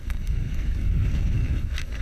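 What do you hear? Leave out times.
Wind rumbling on the microphone as a snowboard slides over snow, the board scraping and hissing on the surface with scattered sharp ticks.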